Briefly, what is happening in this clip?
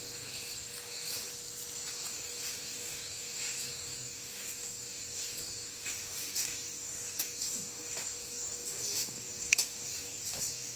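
Steady high-pitched chirring of insects, with a faint steady hum underneath.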